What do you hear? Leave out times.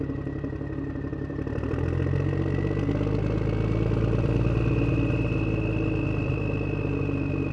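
Truck engine sound running with a high whine above it, revving up and easing off in several long swells.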